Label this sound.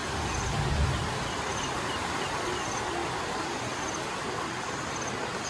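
insects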